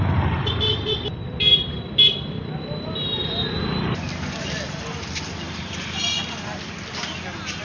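Street traffic with several short vehicle horn toots, the two loudest close together about one and a half seconds in, and a low engine rumble at the start. Indistinct voices sit in the background.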